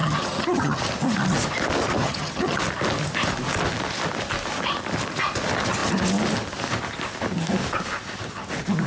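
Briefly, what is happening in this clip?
A young husky and a Czech wolfdog puppy play-wrestling: short low growls many times over, with rustling and soft thumps of the duvet under them.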